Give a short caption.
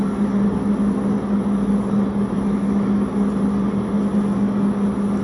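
A steady low electrical hum over a constant background hiss, unchanging throughout.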